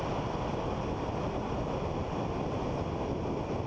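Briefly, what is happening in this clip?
Car driven at speed on a racetrack: a steady, loud rush of wind, tyre and engine noise.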